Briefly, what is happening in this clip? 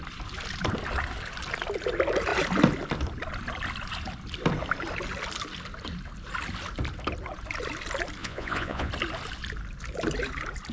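Kayak paddle strokes splashing in the water one after another under hard racing effort, with water washing along the hull and a few sharper knocks among them.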